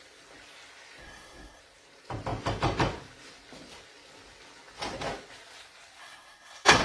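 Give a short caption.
Kitchen utensils knocking and clattering against dishes and the pan.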